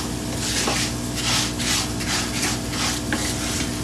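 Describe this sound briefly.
Dry rice being toasted in a nonstick frying pan, stirred and scraped with a spatula.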